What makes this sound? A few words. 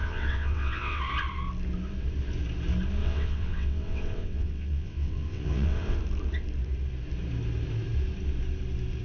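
pickup truck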